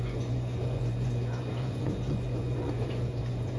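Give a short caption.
Cups and glassware being handled and set down.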